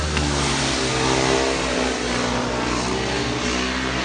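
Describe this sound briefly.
Speedway motorcycles racing, their 500cc single-cylinder methanol engines running hard.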